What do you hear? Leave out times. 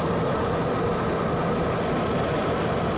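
A small high-wing aircraft's engine and propeller in flight, heard from inside the cabin: a loud, steady drone with a constant hum under it.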